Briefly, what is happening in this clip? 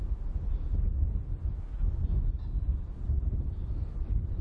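Wind buffeting the microphone.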